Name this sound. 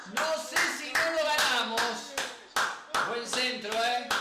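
hand clapping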